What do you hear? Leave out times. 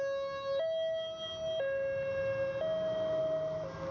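A fire truck's siren winds down in a long, slowly falling wail, leaving the rumble of the truck's engine and road noise.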